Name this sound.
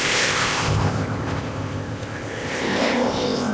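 race car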